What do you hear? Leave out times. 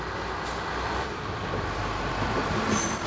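Diesel railcar passing close by on the station track.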